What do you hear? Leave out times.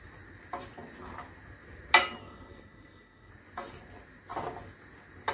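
Spatula knocking and scraping against a stainless steel frying pan as shrimp and vegetables are gently stirred: a few separate clinks.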